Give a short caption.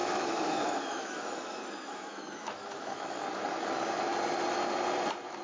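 Electrolux vacuum cleaner motor running with its cover off.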